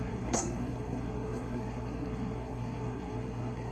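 Steady low electrical hum of a room appliance, with one sharp click about half a second in.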